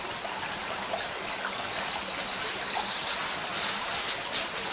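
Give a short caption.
Small songbirds singing trills of quick repeated high notes over a steady outdoor hiss.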